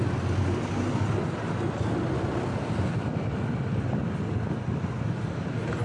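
Steady city street traffic noise: vehicle engines running with a low, continuous road rumble.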